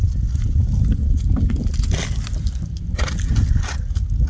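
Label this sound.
hand tools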